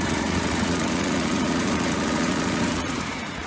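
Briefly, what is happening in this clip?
Cummins ISM EGR inline-six diesel engine running on a test stand, idling steadily.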